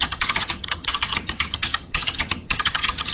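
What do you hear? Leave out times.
Fast, continuous typing on a mechanical keyboard.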